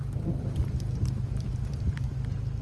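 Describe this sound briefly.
Rain falling, heard through an open car window: scattered sharp raindrop ticks over an even wash, with a steady low rumble underneath.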